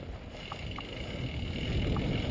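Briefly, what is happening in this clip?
Mountain bike ridden over a rocky dirt trail.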